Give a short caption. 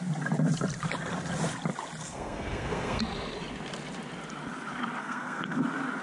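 Canoe being paddled: water sloshing with paddle strokes, and a few sharp knocks.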